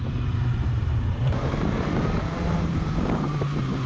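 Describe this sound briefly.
Kawasaki ZX-6R's inline-four engine running hard on track, its pitch rising and falling several times with the throttle through the corners.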